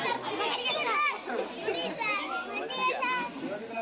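A crowd of schoolchildren's voices, many talking and calling out at once.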